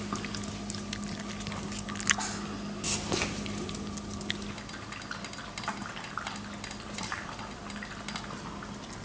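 Maltese dog eating dog food from a plastic bowl: irregular small clicks, crunches and knocks of food and bowl, one sharper knock about two seconds in.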